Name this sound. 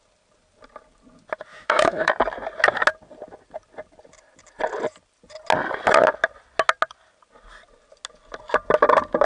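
speargun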